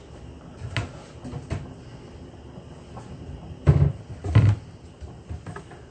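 A few light knocks and clicks, then two heavier thumps a little under a second apart, from things being handled in a kitchen.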